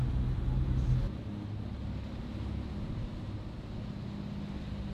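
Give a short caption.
Twin outboard motors running a fishing boat under way, a loud low hum mixed with wake, water and wind noise.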